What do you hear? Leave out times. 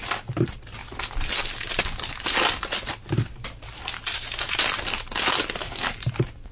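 Foil wrappers of 2018 Panini Unparalleled football card packs being torn open and crinkled by hand, in irregular bursts with short pauses between packs, and a few soft knocks.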